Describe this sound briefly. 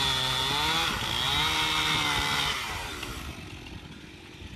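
Stihl chainsaw cutting through a felled oak limb: two long cuts at high revs, the engine pitch wavering as the chain bites into the wood.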